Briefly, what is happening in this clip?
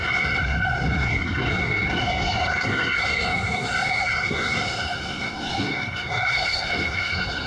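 Freight train boxcars rolling past, steel wheels rumbling and clacking over the rail joints.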